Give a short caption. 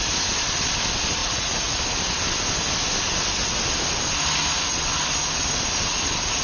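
Band sawmill cutting sengon logs: a steady motor hum under a loud, high hiss of the blade in the wood.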